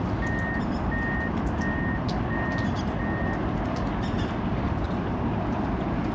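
A vehicle's reversing alarm beeps evenly, one high beep about every two-thirds of a second, six times, then stops about three seconds in, over a steady background hiss.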